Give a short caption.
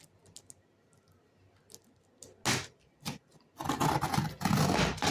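A kitchen knife slitting the packing tape on a cardboard box. A few faint clicks come first.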